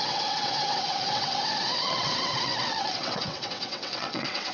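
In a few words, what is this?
kettle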